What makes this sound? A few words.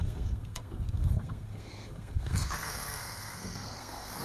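fishing reel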